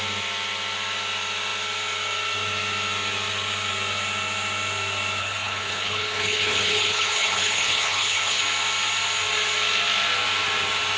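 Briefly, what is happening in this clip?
Electric 450-size RC helicopter (Forza 450, 6-cell power) hovering.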